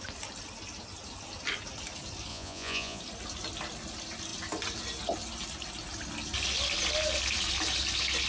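Soaked chana dal tipped from a steel bowl into an aluminium pressure cooker, with a few light knocks against the metal. About six and a half seconds in, a steady hiss starts and runs on.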